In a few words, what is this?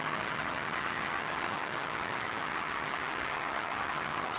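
wind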